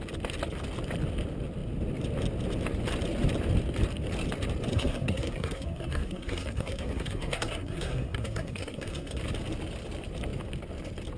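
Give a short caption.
Mountain bike rattling and clattering over a rough stone and gravel track at speed, with a dense run of small knocks and crunches from the tyres and frame on the rocks, heard through a GoPro HD camera on the rider.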